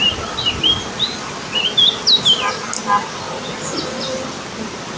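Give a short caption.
Honeybees humming faintly over an opened hive, with small birds chirping throughout.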